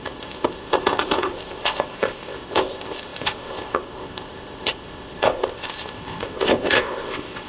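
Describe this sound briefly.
Irregular light clicks and ticks from hose clamp pliers working a spring hose clamp on a small rubber coolant hose as it is re-secured on a thermostat housing, with quiet gaps between.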